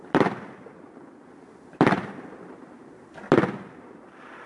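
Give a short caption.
Aerial fireworks bursting.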